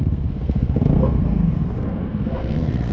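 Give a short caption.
Dirt bike engine revving up and falling back again and again as it is ridden around a motocross track, heard over rough wind noise on a helmet-mounted microphone.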